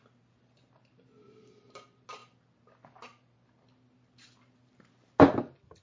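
Scattered small clicks while a drink is sipped from a glass, then a loud knock about three-quarters of the way through as the glass is set down on the table, followed by a shorter, softer noise.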